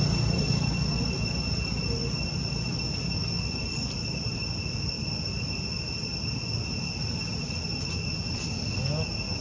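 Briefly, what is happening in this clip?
Insects droning steadily outdoors.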